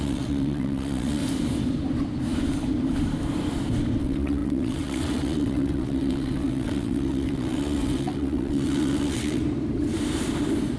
沙港遊樂碼頭, Huxi Township - In the dock
In the dock, Waves and tides, Construction noise
Zoom H2n MS+XY
Penghu County, Taiwan, 22 October 2014